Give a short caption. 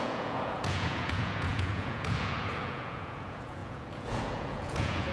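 Basketball thudding several times against the court and hoop, each sudden impact ringing out in the large, echoing gym hall.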